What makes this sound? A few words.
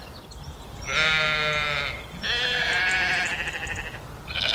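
sheep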